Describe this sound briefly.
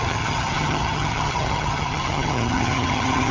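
Iveco front-loader garbage truck's diesel engine running steadily as the truck backs away from an emptied steel bulk bin.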